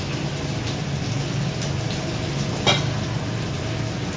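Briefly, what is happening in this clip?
Green chillies and garlic frying gently in oil in a steel kadai on a gas burner, a steady sizzle under a low hum.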